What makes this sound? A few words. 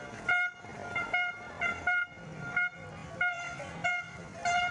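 horn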